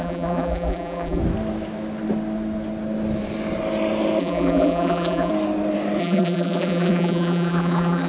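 A boat motor running with a steady hum, swelling slightly about halfway through. Wind buffets the microphone at the start.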